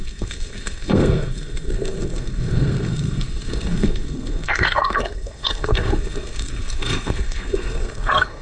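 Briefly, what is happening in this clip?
Water gurgling and sloshing around the camera, broken by many irregular knocks and splashes.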